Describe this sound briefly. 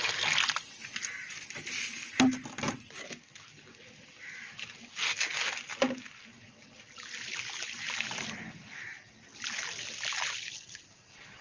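Hands scraping and scooping dry, dusty powder.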